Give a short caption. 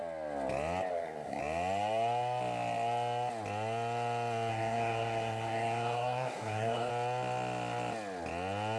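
Stihl chainsaw running and revving up and down over and over as it cuts through brush and small stems.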